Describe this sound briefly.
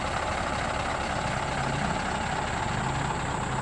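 Scania R580's V8 diesel engine idling steadily, a low hum under broad engine noise.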